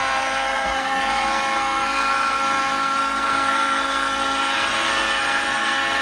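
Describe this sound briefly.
Engine and rotor of a Robbe Ecureuil radio-controlled model helicopter in flight, a steady buzzing whine.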